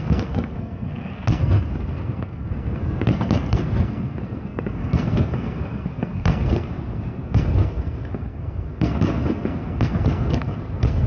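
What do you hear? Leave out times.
Aerial firework display: shells bursting in a long irregular series of sharp bangs and booms over a continuous low rumble.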